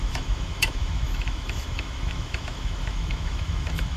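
Knife striking a cutting board as vegetables are chopped: a quick, uneven run of sharp ticks, about three a second, over a steady low rumble.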